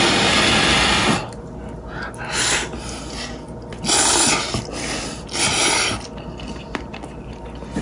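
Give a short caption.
Someone eating instant ramen.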